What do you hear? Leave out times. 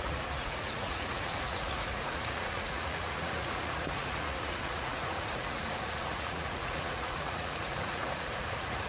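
Steady hiss of running or falling water around the seal enclosure's pool.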